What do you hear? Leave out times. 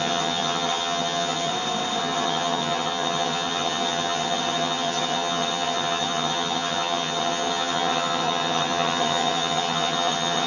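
Metal lathe turning a large metal workpiece with the cutting tool engaged: a steady machining noise carrying a high whining tone and a lower steady tone.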